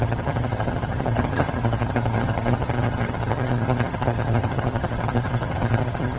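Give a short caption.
Steady rain ambience with a constant low hum beneath it and frequent small crackles and pops scattered through.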